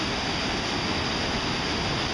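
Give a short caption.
Whitewater rapids of a mountain river rushing over and between boulders: a steady, even rush of water.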